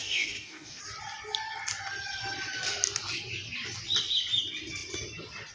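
A rooster crows once, a long call of about two seconds starting about half a second in, while rose-ringed parakeets give short high squawks, one sharp one at the start and a brighter one around three and a half seconds in.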